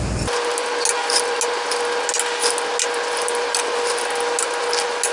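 Light, irregular clicks and taps, about a dozen, as a wooden spoon knocks and scrapes against small glass cups while emptying chopped ingredients into a mixing bowl. A faint steady hum runs underneath.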